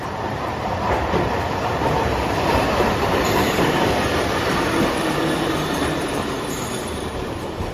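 Hiroden 700-series streetcar no. 705 passing close by, its wheels rumbling and clattering on the rails. The sound grows to its loudest in the middle as the car goes past and then slowly fades.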